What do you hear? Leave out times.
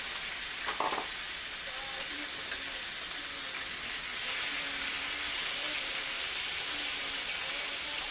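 Marinated chicken pieces sizzling steadily as they fry in hot refined oil in a pan on high gas, being turned with a spatula.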